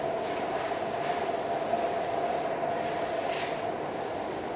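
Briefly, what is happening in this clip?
TIG welding arc on stainless steel pipe.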